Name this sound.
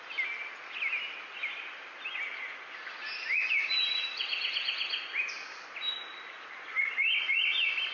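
songbird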